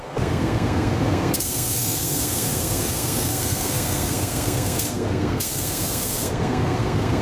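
Robot-arm paint spray guns hissing: one long spray of about three seconds, then two shorter bursts, over a steady low machine rumble.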